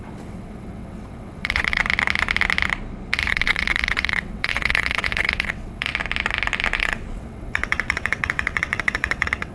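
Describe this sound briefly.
Stock Rainy75 Pro mechanical keyboard with Cocoa switches being typed on fast, its keystrokes clicking in a dense, rapid run. A few single key presses come first.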